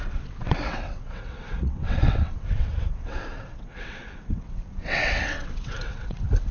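A climber breathing hard and fast from exertion, a heavy breath every half second to a second, mid-way up a strenuous crack climb.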